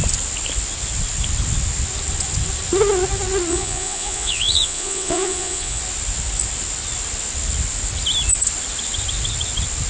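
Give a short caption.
Open-savanna ambience.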